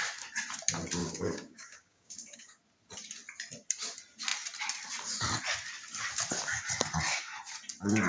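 Two pugs play-fighting, making low growling noises about a second in and a louder one near the end, with scuffling between.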